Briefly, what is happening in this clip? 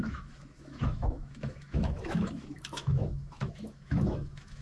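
Water slapping and lapping irregularly against the hull of a small drifting motorboat, over a low steady hum.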